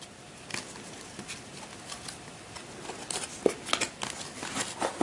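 Hands opening a small cardboard puzzle box and sliding a plastic cube out of it: faint rustling of the card with scattered small clicks and scrapes, several coming close together in the latter half.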